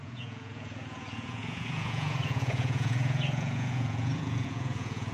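A motorcycle engine running as it rides past close by, swelling to its loudest about halfway through, with a steady low engine hum throughout.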